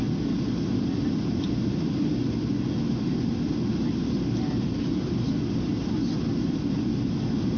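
Steady cabin roar of a Boeing 737 airliner on its landing approach, engine and airflow noise heard from inside the cabin, even and unchanging, with most of its weight in a low rumble.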